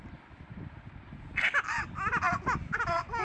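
Baby laughing in a run of short, high-pitched bursts, starting about one and a half seconds in.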